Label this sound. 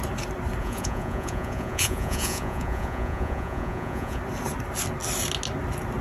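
yarn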